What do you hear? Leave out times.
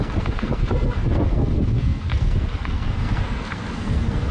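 A scooter rolling over a bumpy crushed-stone path.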